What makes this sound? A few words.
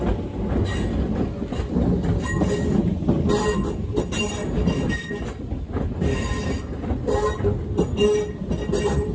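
train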